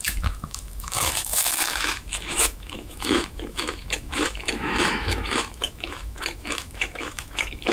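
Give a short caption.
Close-miked crunching and chewing of crisp, flaky kouign-amann pastry, a steady run of small crackles.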